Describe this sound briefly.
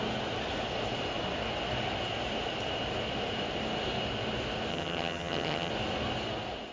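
Metro train running through a tunnel, heard inside the passenger car.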